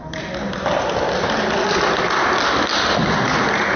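A violin's last note dies away, then the congregation breaks into applause: a growing wash of hand claps and taps mixed with murmuring voices.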